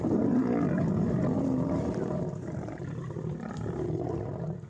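A lion growling and roaring in a deep, rough, continuous sound, loudest in the first couple of seconds and fading toward the end.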